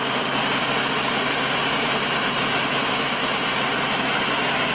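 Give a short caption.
Helicopter engine and rotor noise heard from inside the cabin in flight: a steady, even drone with a constant low hum.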